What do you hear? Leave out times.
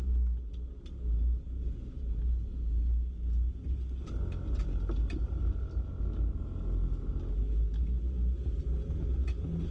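Off-road competition car's engine heard from inside the cabin, revving up and falling back again and again as it is driven over a rough dirt course, with occasional sharp knocks from the body.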